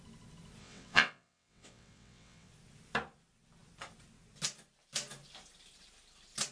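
Several sharp knocks and clinks on a table, the loudest about a second in, as a cloth pouch of bottle caps is set down and handled.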